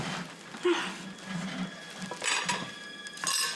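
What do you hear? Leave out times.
Cutlery and plates clinking at a meal table.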